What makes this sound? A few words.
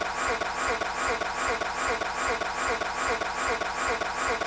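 car engine cranking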